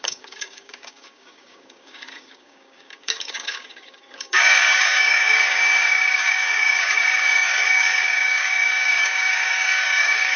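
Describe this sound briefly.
Drill press running, drilling a 13/16-inch hole through a thick aluminum block with a steady, high-pitched whine.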